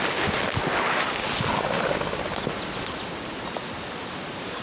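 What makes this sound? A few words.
gunshot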